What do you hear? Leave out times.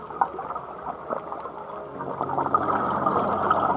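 Muffled underwater sound picked up through a dive camera's housing: a steady watery rush with the gurgle of a scuba diver's exhaled bubbles.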